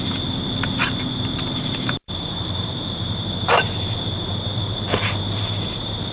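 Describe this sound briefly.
Crickets trilling steadily.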